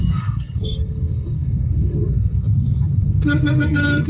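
Steady low rumble of a car moving in city traffic, heard from inside the cabin. About three and a half seconds in, a vehicle horn gives a quick run of four or five short toots.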